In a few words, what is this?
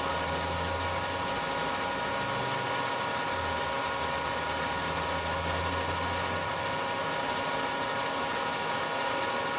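milling machine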